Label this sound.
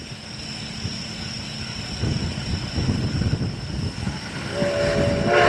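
steam locomotive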